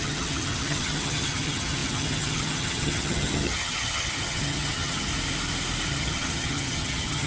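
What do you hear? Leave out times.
Tractor-mounted Kadıoğlu KCP80 rotary steel-wire brush scrubbing along a curb and asphalt gutter: a steady hiss of wire bristles over the hum of the tractor's engine.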